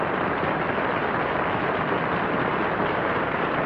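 Studio audience applauding: a steady wash of many hands clapping.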